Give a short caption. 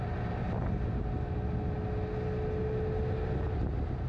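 Honda CMX 500 Rebel's parallel-twin engine running under way on the road, steady and loud.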